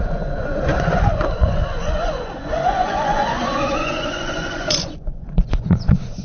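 Whine of a 1/10 scale RC rock crawler's 550 brushed electric motor and geartrain under throttle, wavering in pitch and then rising as the truck climbs and drives off. It cuts off suddenly about five seconds in, and a couple of short knocks follow.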